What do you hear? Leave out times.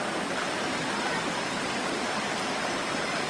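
Shallow stream flowing over rocks: a steady, even rush of water. A faint steady high tone sits above it.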